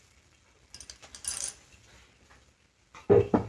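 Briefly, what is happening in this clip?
Sparse light clinks and scrapes of a silicone spatula stirring chopped coriander into a pan of cooked vegetables, with bangles clinking on the stirring wrist.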